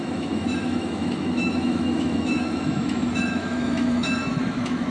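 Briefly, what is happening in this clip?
An NJ Transit diesel-hauled commuter train approaches the station, its engine hum growing stronger as it nears.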